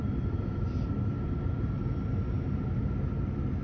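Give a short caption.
Steady low rumble of an electric commuter train running, heard from inside the carriage.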